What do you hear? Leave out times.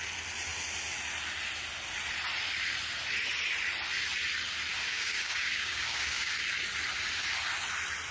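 Garden hose spray nozzle jetting water onto an upholstered cushion.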